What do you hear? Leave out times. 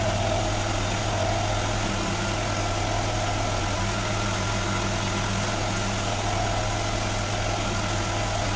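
Wood lathe's electric motor running at a steady speed, a constant hum with the spindle turning.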